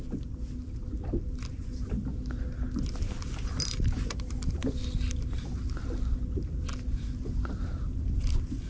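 Low rumble of water against a small boat's hull, with scattered light knocks. About three and a half seconds in there is a sharper click as the spinning reel is handled.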